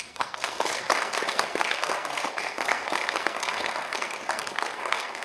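An audience applauding, many people clapping steadily.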